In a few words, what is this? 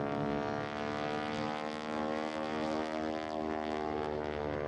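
propeller airplane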